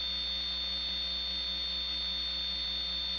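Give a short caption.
Steady electrical hum on the audio feed: a low drone with a thin high whine above it, unchanging, with no other sound.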